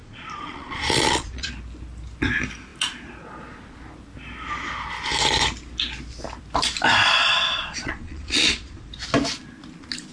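A person eating instant ramen noodles from a cup with chopsticks: a string of short slurps, about eight in all, with chewing between them.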